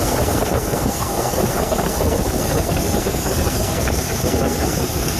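Motorboat under way at speed, its engine running steadily under the rush of the wake and wind buffeting the microphone.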